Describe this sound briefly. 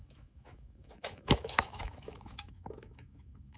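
Handling noise from a phone camera being moved.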